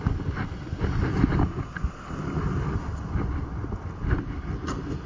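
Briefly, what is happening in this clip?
Wind buffeting the microphone in an uneven low rumble, with scattered small clicks and knocks.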